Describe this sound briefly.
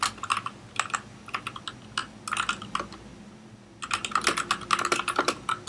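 Computer keyboard typing in quick bursts of keystrokes.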